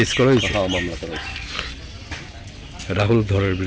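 A man speaking, in two stretches with a short lull between.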